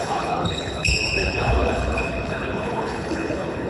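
A badminton racket striking a shuttlecock: one sharp smack about a second in, with a brief high ringing after it, echoing in a large gym.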